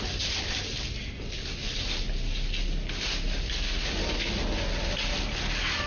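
Labrador retriever licking and mouthing a plastic bag of ice, giving faint, irregular wet licks and plastic rustles over a low steady hum.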